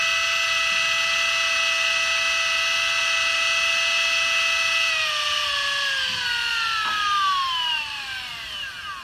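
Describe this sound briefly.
Daiwa Seaborg 200J electric reel's motor running.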